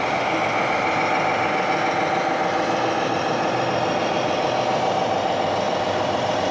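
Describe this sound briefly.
Radio-controlled scale model truck running.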